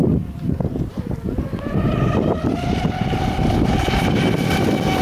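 Electric motor and propeller of a battery-powered RC speedboat (14 cells) whining at full speed. The whine rises in pitch about two seconds in, then holds steady. Gusting wind noise on the microphone runs underneath.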